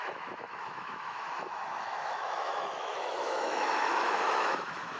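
Airbus A320-214's CFM56 jet engines running as the airliner rolls past on the ground: a steady whooshing jet noise that swells to its loudest about three and a half seconds in, then drops off suddenly near the end.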